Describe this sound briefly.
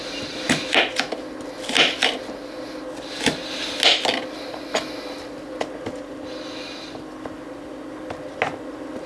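Kitchen knife slicing carrots on a wooden cutting board: sharp, irregular knocks in short runs of a few cuts, with pauses between runs. A faint steady hum lies underneath.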